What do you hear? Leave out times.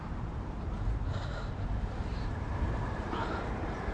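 Road traffic noise: a steady low rumble of vehicles on the road.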